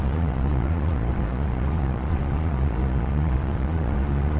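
Steady low rumble with a faint hiss of outdoor background noise, unchanging throughout.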